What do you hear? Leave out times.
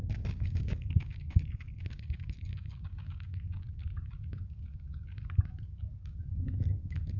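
Dwarf hamster chewing and nibbling a piece of apple close to the microphone: many quick, small wet crunches and clicks in irregular runs, over a low steady rumble.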